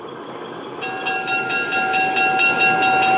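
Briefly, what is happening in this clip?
Diesel locomotive running loudly.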